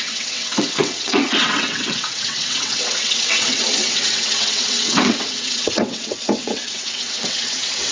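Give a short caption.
Water running from a kitchen faucet sprayer into a stainless sink and a plastic bucket.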